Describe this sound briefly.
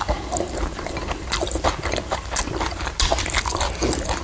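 Two people eating close to the microphone: irregular chewing, biting and mouth smacks. There are scattered sharp clicks of chopsticks and spoons against the dishes.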